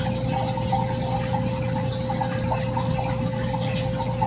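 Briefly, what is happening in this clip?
Aquarium pump running: a steady motor hum with water trickling and fine bubbling over it.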